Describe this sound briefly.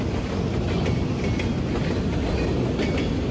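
Empty centerbeam flatcars of a freight train rolling past, their steel wheels clicking and clattering over the rail joints with short metallic squeaks.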